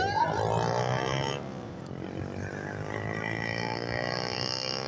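Engine of a low-flying microlight trike droning overhead, loudest about half a second in, then holding steady with its pitch sinking slightly as it passes.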